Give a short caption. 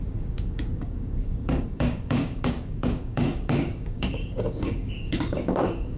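Metal clinks and hammer taps as the steel parts of a car door check are knocked together to seat them tightly.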